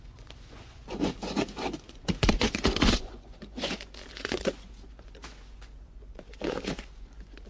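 Dry date-palm fronds and fruit stalks rustling and crackling in irregular bursts as a climber moves and works among them. The longest, loudest burst comes between a half and two and a half seconds in, with shorter crackles after it.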